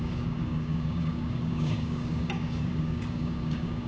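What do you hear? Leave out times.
Spoon and chopsticks clinking and scraping against brass bowls while a man eats beef bone soup with rice, with short clicks scattered throughout. A steady low hum runs underneath.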